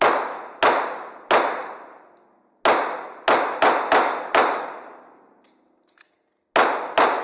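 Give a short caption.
Shots from a 9mm Glock 17 pistol fired in quick strings: three evenly spaced shots, three more.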